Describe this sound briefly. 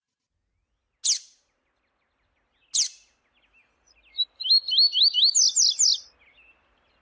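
Double-collared seedeater (coleiro) singing.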